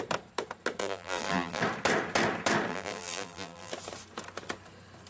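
A quick, irregular series of sharp wooden knocks and clacks, loudest and densest about one to two seconds in, then thinning out: wooden canoe frame parts, likely cedar ribs, being knocked and worked into place in the hull.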